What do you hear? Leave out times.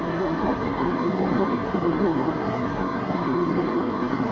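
Metal-turning lathe running steadily.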